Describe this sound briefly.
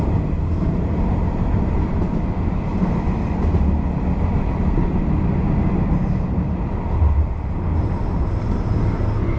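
Tobu Railway electric local train running along the track, heard from inside the front car: a steady low rumble of wheels on the rails with occasional clacks.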